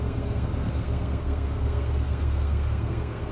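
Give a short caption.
A sportfishing boat's engine running steadily underway, a constant low drone with the rush of wind and churning wake over it.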